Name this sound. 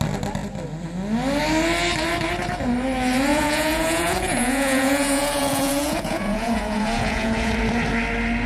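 race car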